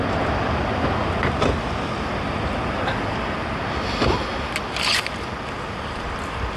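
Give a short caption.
Steady road traffic noise with a few short clicks and knocks.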